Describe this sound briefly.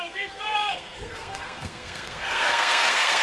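Volleyball rally on an indoor court: ball contacts and short sneaker squeaks on the floor.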